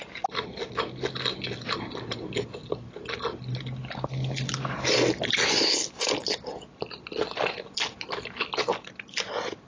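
Close-miked wet chewing, lip smacking and mouth clicks of someone eating sauce-drenched seafood boil, with a louder slurp from a spoon about four and a half to five and a half seconds in.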